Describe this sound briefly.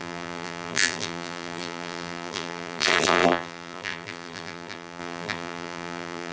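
Handling noises of craft tools on a tabletop.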